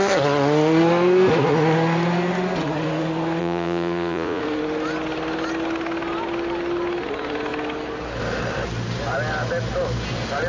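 Rally car engine accelerating hard up through the gears, its pitch climbing and dropping back at four gearshifts, slowly fading. From about eight seconds in, people's voices take over.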